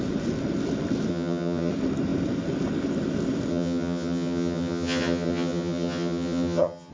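Water at a rolling boil bubbling in a cast-iron pan, with a few light knocks of a wooden spoon among the tomatoes. The bubbling cuts off abruptly near the end, leaving a faint steady tone and a couple of small clicks.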